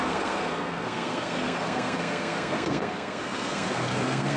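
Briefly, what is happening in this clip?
Mechanical noise from a standing Melbourne W-class tram.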